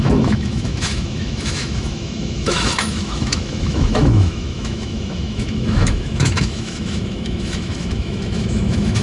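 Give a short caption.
Scattered knocks, clinks and scrapes of metal parts and tools being handled while fitting a car's fuel tank straps and bolts.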